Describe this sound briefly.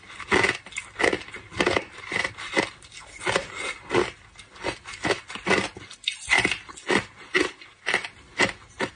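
Hard ice being bitten and chewed close to the microphone.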